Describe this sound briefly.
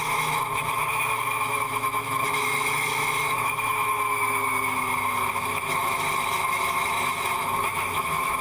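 Motorcycle engine running at steady revs under constant throttle, heard from a camera mounted on the bike, with wind and road noise.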